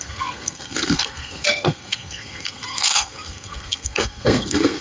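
Eating sounds: chewing of watered rice eaten by hand, with a few short crunches and clicks as bites are taken from a fried piece.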